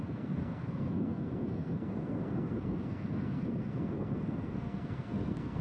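Wind buffeting the microphone over the low, steady idle of a standing DD51 diesel-hydraulic locomotive, with a faint steady tone from the locomotive coming and going.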